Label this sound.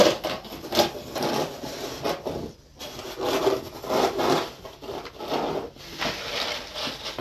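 snow shovel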